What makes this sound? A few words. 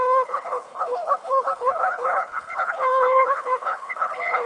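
goose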